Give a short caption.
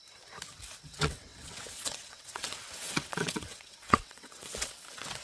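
Scattered light knocks and rustling at irregular intervals, with a few sharper knocks standing out.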